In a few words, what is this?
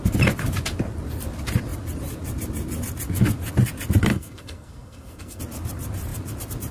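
rotary tool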